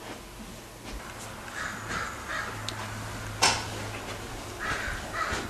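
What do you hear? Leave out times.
Crows cawing in two runs of short repeated calls.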